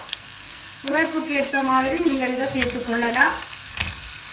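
Onion, green capsicum and chili flakes sizzling in hot oil in a non-stick wok, stirred with a wooden spoon. A voice rises over it for a couple of seconds in the middle, louder than the frying.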